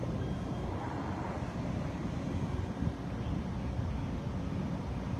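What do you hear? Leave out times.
Fire trucks' diesel engines running steadily, a loud even rumble.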